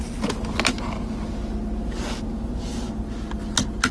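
Three sharp plastic clicks of the center-console heated-seat switches being pressed: one about a second in, then two in quick succession near the end. A steady low hum of the idling vehicle's cabin runs underneath.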